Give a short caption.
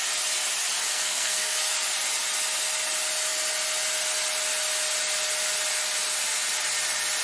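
Small handheld electric disc cutter running steadily as it cuts through a ring: a constant whine over a steady hiss.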